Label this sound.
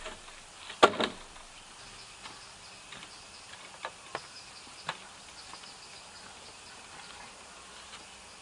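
hammer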